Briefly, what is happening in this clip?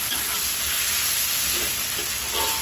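Sliced raw meat sizzling in hot oil in a wok, with a metal spatula scraping and tapping against the wok as it is stir-fried.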